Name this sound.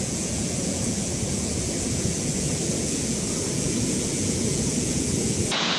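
stream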